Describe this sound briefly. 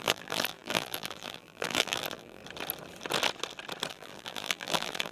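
Specialized Stumpjumper mountain bike ridden along a dirt singletrack strewn with dry leaves, heard from a camera mounted on its frame: a constant rattle and crackle of the tyres on leaves and dirt and the bike jolting over bumps.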